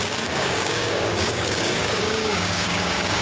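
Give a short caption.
Several demolition-derby trucks' engines revving hard at once, their pitch rising and falling as they overlap.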